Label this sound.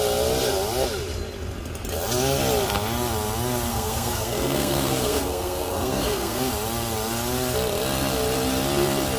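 chainsaw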